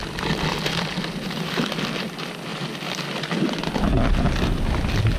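Plastic sack crinkling and crackling, with dry leaf litter rustling, as hands handle the sack and tie it shut with a leaf strip: a dense run of small irregular crackles with a few louder knocks near the end.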